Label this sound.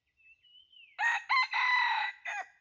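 rooster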